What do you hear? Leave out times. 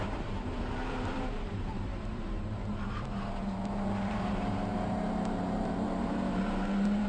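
A car's engine being driven hard on a race track lap. Its pitch climbs under acceleration and drops back several times as it changes gear or lifts, over a steady low rumble.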